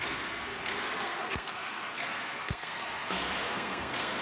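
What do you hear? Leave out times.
Ice hockey play: skates scraping across the ice.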